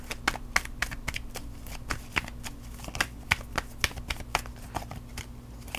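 A deck of tarot cards being shuffled by hand: a steady run of quick, short card clicks and flicks.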